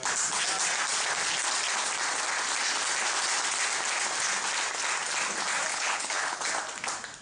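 A small audience clapping their hands in applause, dying away near the end.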